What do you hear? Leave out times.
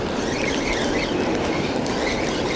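Spinning reel being cranked, winding in a hooked striped bass, over steady wind and surf noise.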